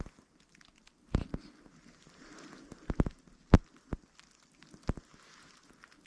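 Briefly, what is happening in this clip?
Irregular sharp clicks and taps close to the microphone against a quiet, still background.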